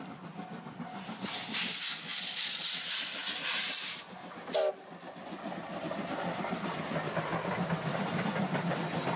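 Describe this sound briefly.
C57 steam locomotive departing and passing close by.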